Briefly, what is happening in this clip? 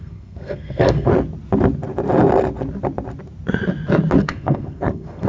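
Two Honda HR194 lawnmower carburetors handled on a wooden tabletop: irregular clicks, taps and scrapes as their metal float bowls knock and slide against the wood and each other.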